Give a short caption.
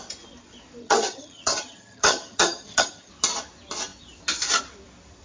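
Metal spatula scraping and clanking against a wok while stir-frying vegetables, in about a dozen quick, irregular strokes.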